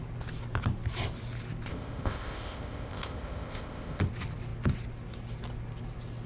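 Football trading cards being handled: cards slid and flicked against one another in the hands, giving a few sharp light clicks and snaps over a low steady hum.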